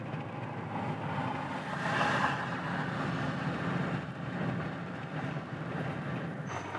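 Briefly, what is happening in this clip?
Car driving along a highway, heard from inside the cabin: a steady engine drone under tyre and road noise.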